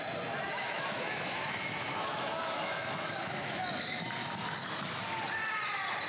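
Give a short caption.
A basketball dribbling and bouncing on a hardwood gym floor during play, under a steady babble of players and spectators talking and calling out, echoing in a large gym.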